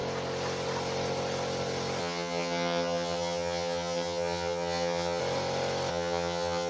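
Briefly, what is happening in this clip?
Colt Atlantic 240/50 piston air compressor running steadily with a hum, under the continuous hiss of an air spray gun spraying primer.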